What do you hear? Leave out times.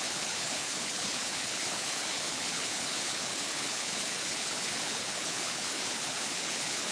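Waterfall pouring down a rock face into a pool.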